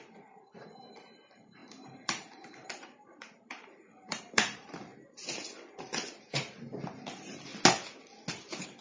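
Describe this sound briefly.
Scattered sharp plastic clicks and knocks from handling the underside of a Logitech MK275 wireless keyboard.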